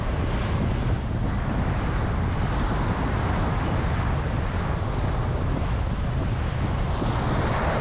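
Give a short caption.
Small waves breaking and washing up a sandy beach.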